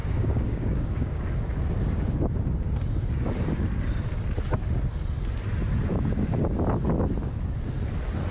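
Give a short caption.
Wind buffeting the microphone of a rider moving fast on a bicycle.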